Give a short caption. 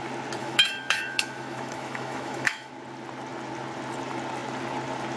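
Chicken pieces bubbling and sizzling in their juices in a stainless steel pot, with a few sharp knocks of a stirring spoon against the pot, some ringing briefly.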